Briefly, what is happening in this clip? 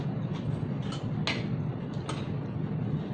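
Close-up chewing of crisp raw cucumber slices: irregular crunching crackles.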